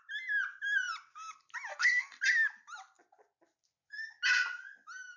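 17-day-old blue pit bull puppies whining and crying in a run of short, high-pitched, falling squeals. The cries stop briefly a little after three seconds in, and a louder, harsher cry comes about four and a half seconds in.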